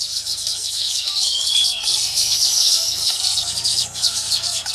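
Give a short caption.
Baya weavers at a nesting colony chattering together: a dense, continuous chorus of high, buzzy chirps.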